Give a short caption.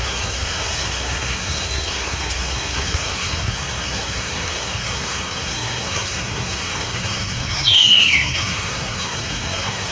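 Steady hissing noise throughout.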